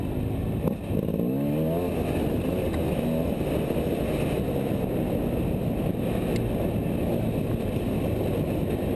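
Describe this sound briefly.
2010 Gas Gas EC enduro motorcycle engine running under load on a trail ride. Its pitch rises and falls repeatedly as the throttle opens and closes and the gears change.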